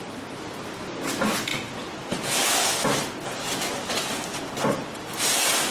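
Pink rigid-foam board sled with a soft cooler bag strapped on, turned by hand on a tabletop: a couple of sliding swishes and a few light knocks.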